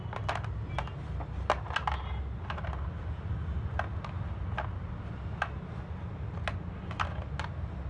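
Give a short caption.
Wooden pucks on a wooden sling-puck board, shot by its elastic bands and knocking against the board and each other in rapid, irregular clacks, over a steady low hum.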